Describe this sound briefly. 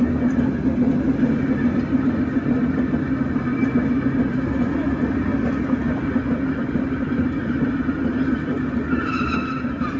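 San Francisco California Street cable car riding along its rails: a steady low hum and rattle throughout, with a few short clanks and brief squeaks scattered through.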